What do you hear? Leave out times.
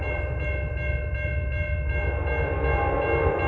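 Grade-crossing warning bell ringing at an even rate as the crossing activates and its gate arm lowers.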